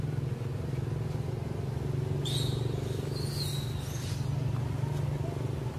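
A steady low motor hum, like an idling engine, with a high-pitched squeal lasting about two seconds from about two seconds in.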